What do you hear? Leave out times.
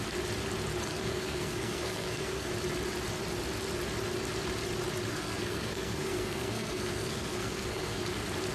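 Chopped meat and onions sizzling steadily in a frying pan, with a steady low hum underneath.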